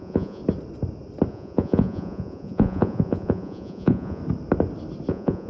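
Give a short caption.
Fireworks going off in rapid, irregular volleys of sharp bangs.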